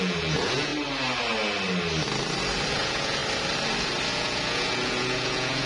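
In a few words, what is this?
motorcycle engine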